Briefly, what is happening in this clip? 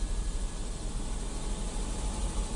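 Eurocopter AS350 B2 Écureuil helicopter running, heard from inside the cabin: its Turbomeca Arriel turboshaft engine and main rotor give a steady loud noise with a deep low throb and thin high whines that drift slightly in pitch.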